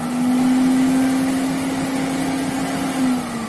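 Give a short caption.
Vacuum cleaner running, a steady motor whine under rushing air that surges louder a few times.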